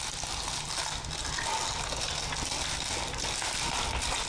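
Close-up chewing of a crunchy chicken foot: a steady run of crackling, crunching bites.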